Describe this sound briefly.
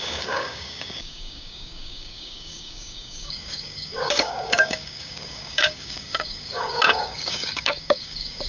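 Firewood being chopped by hand.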